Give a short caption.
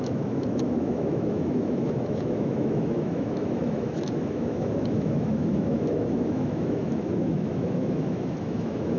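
A loud, steady low rumble.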